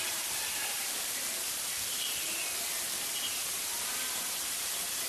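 Steady hiss like rushing water, with faint high children's voices chattering through it.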